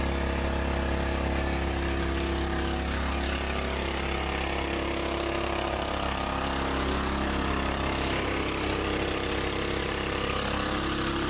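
Small boat engine running steadily at an even speed, a loud, continuous low hum.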